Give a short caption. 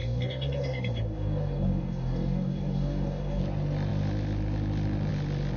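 A Fiat 126 race car's 1,300 cc engine heard from inside the cabin, running loudly as it drives in traffic. Its pitch drops and climbs again several times as the revs fall and rise with the throttle and gear changes.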